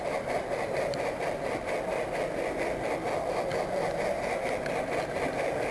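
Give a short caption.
Steady running drone of a model train rolling along its track, heard from a camera riding on the train.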